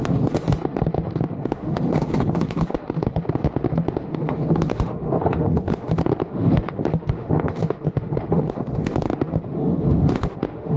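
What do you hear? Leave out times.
Fireworks display heard from inside the firing site.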